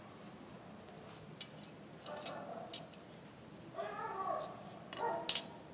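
Several sharp little metallic clicks and taps, the loudest near the end, with two brief faint voice-like sounds, over a steady high-pitched cricket trill.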